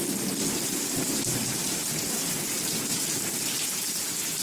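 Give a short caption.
Thunderstorm: steady rain hissing throughout, with rumbles of thunder.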